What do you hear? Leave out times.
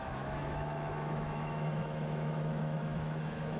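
Mariner outboard motor pushing a soft inflatable boat at speed, running steadily over a rush of wind and water.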